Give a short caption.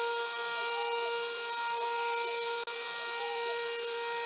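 Homemade CNC milling machine's spindle whining at a steady pitch as a 4 mm end mill cuts the contours of a small metal wheel rim under coolant spray.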